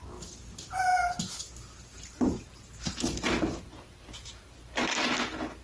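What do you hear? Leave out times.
A puppy gives a short whine that falls in pitch.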